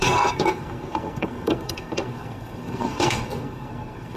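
Metal dough hook and stainless steel bowl of a stand mixer clinking and knocking as the hook is fitted, a scatter of short clinks with one louder clank about three seconds in.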